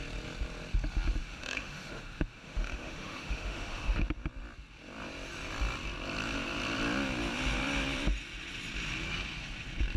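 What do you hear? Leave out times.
Onboard sound of a Husqvarna TC250R motocross bike racing on a dirt track, its engine revving up and down through the corners and straights. Heavy wind buffets the microphone, and other dirt bikes can be heard close by.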